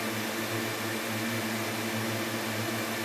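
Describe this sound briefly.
Textile yarn machinery running in a mill: a steady drone of motor hum with several steady tones under a constant hiss.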